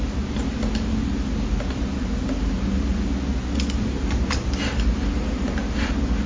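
A few faint clicks from a Dell laptop's touchpad and keys as text is selected and copied, most of them between about three and a half and six seconds in, over a low steady hum.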